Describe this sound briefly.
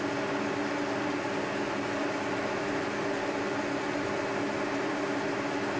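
Brown & Sharpe milling machine running steadily, its motor and vertical-head gearing giving an even hum with several fixed tones, while a tap drill is fed into the work with the quill.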